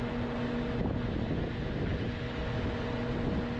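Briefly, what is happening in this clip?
Self-propelled forage harvester running steadily as it chops maize, with wind noise on the microphone.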